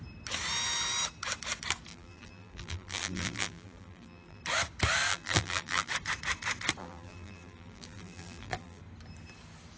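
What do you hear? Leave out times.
Electric screwdriver driving screws into a circuit board: about seven short runs, each a whine that rises in pitch as the motor spins up.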